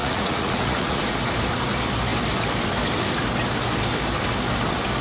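Steady running and trickling water from the filtration of a rack of aquarium display tanks.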